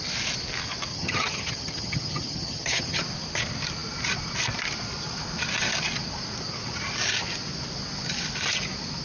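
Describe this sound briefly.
Insects buzzing in a steady high drone.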